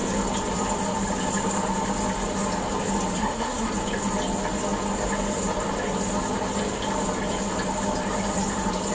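Steady running and splashing water from a goldfish aquarium's water circulation, with small droplet or bubble sounds and a steady low hum underneath.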